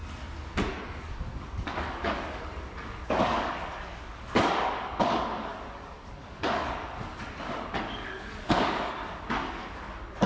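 Padel rally: the ball struck back and forth with solid padel rackets and bouncing on the court, a dozen or so sharp pops about a second apart, each echoing briefly in the covered hall.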